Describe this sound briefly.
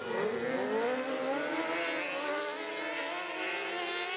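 Several race-car engines revving up and down through gear changes, their pitches crossing as the cars run together around an off-road course.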